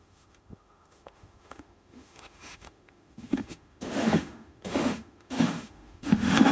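Plastic litter scoop raking through a cat's litter tray: light scratching at first, then four loud scraping strokes in the last three seconds, the last cut off abruptly.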